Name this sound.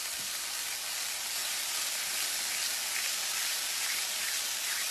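frying meat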